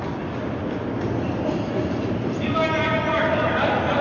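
Granite curling stone sliding down the ice with a steady low rumble. Partway through, a player shouts a long, drawn-out call.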